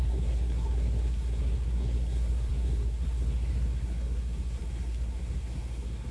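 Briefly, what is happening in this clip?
Kawasaki Ninja 300 SE's parallel-twin engine idling steadily, run to circulate freshly added fuel stabilizer through the fuel system.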